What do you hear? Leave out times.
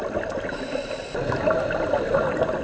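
Underwater sound of a scuba diver breathing through a regulator.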